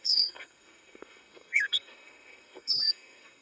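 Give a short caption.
Tumba yegua (black-striped sparrow) singing loudly.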